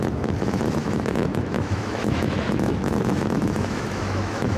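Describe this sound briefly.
Fireworks display: aerial shells bursting in a dense, continuous barrage of overlapping bangs with no pause.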